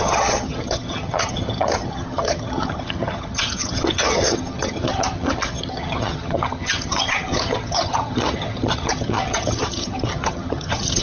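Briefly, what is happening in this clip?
Close-up eating sounds of chicken leg curry and rice eaten by hand: biting and chewing, heard as an irregular run of small clicks and crackles. A steady low hum runs underneath.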